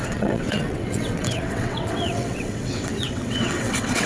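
A sharp metallic knock from the cast-iron papad press being worked, with a softer one just before it. A few short bird chirps follow, and a brief plastic-sheet rustle near the end as the sheet is peeled off the pressed papad.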